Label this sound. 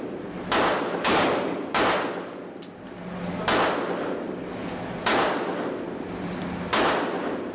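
handgun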